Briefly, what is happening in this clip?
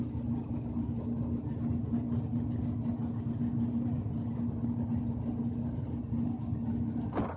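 Drag race car's engine idling with a steady note at the starting line.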